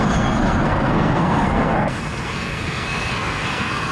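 Jet engines of a four-engine Ilyushin Il-76 transport rolling on a snow runway: a loud, steady rush that drops suddenly to a quieter hum with faint steady whines about halfway through.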